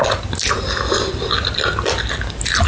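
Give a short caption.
Close-miked eating: biting and chewing a chili hot dog, with many sharp, irregular clicks and wet mouth sounds.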